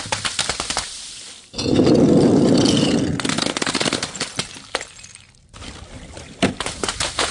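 Liquid-filled balloons knocking and clattering down a wooden chute and splatting onto pavement: a run of quick knocks, a loud wet splash of impact about one and a half seconds in that lasts over a second, then more knocks and one sharp crack near the end.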